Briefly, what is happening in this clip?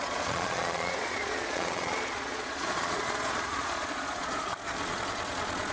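1975 LuAZ off-roader's air-cooled V4 engine running steadily, heard close up in the open engine bay.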